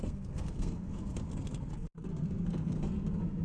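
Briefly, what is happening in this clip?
Steady engine and road noise inside a moving bus.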